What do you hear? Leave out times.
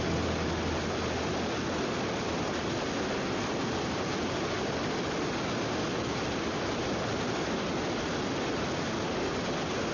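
River rapids rushing steadily over rock slabs: a loud, even sound of white water.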